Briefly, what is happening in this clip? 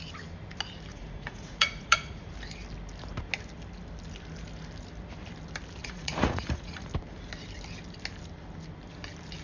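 Metal spoon stirring and mashing curd rice in a porcelain bowl.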